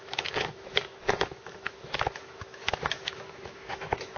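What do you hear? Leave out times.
Handling noise of a camera being carried and fumbled while it records by accident: irregular clicks and knocks from fingers and casing over a steady hum.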